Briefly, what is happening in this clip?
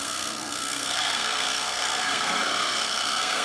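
A 90-degree carbide detailer in an arm-braced hollowing system cutting the inside of a bowl spinning on a wood lathe: a steady scraping hiss of the cutter in the wood, with a steady low hum under it. The cut runs smoothly, with no chatter, even with the tool hanging out over the tool rest.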